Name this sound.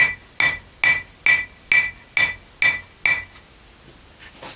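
anvil hammering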